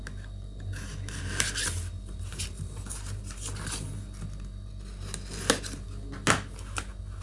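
A blade slitting the paper seal stickers on a cardboard box, then cardboard scraping and rubbing as the box is handled and opened, with scattered short scrapes and taps.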